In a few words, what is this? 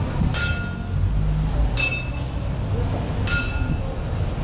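metal rod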